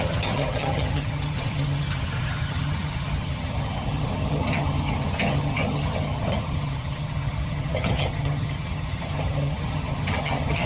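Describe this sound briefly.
Diesel engines of heavy piling machinery, a piling rig and an excavator, running steadily with a deep rumble, with occasional short knocks.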